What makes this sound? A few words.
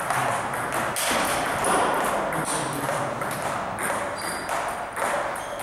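table tennis ball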